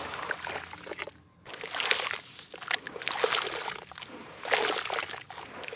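Hands sloshing and squelching through thick wet red clay slurry in a basin, with a red dirt block being pressed down into it. The result is irregular wet swishes and splashes, a few of them louder than the rest.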